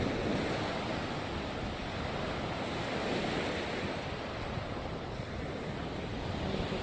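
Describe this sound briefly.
Small sea waves washing onto a sandy beach, a steady surf hiss.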